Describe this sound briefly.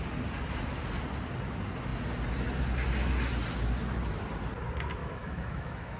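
Steady city street traffic noise.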